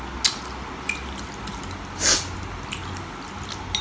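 Close-up eating sounds from a mouthful of instant udon noodles: soft wet mouth clicks and one short slurp about two seconds in.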